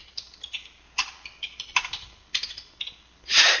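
Typing on a computer keyboard: faint, irregular key clicks.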